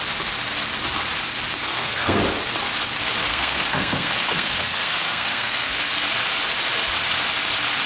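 Spiced shawarma chicken pieces sizzling in oil in a frying pan: a loud, steady hiss, with a few soft knocks.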